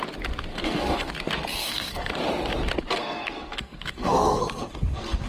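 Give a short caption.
Mountain bike riding down a dirt trail.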